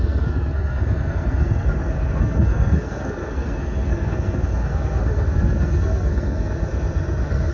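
Motorboat engine running steadily as the boat moves across open water, a steady low hum. A brief thump comes a little under two and a half seconds in.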